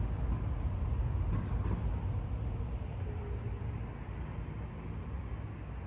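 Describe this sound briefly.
Outdoor city traffic rumble, a vehicle passing close by.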